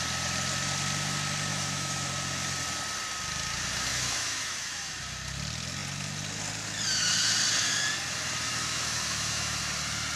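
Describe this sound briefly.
Land Rover engines running at a low, uneven idle, their note rising and falling a little as the stuck vehicle is recovered on a line.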